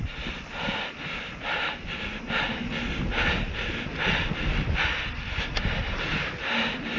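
Mountain bike riding over a dry dirt and sand trail, heard from a helmet-mounted action camera: wind rumbling on the microphone and tyres rolling on dirt, with a regular rasping pulse about two to three times a second.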